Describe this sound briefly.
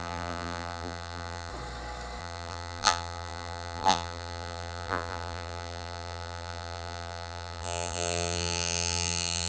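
Wolff Industries sharpening machine's motor running with a steady hum.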